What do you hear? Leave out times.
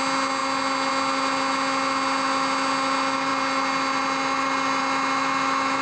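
Heat gun running steadily, a hum with a rush of air, as it blows hot air onto a solder-seal heat-shrink sleeve to shrink it and melt the solder into a wire splice.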